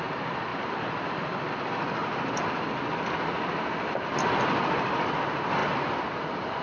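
Go-karts running, heard as a steady rushing noise with a faint steady whine, and a few sharp clicks near the middle.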